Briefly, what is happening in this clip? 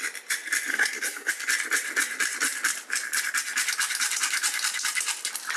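Kitchen knife scraping the scales off a sea bream on a wooden cutting board.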